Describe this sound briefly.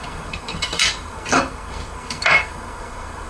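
Stainless-steel ladle clinking and knocking against the inside of a glass jar. There are about a dozen sharp, separate clinks at uneven intervals.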